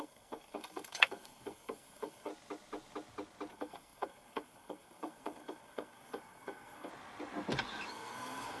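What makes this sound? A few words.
wiper relay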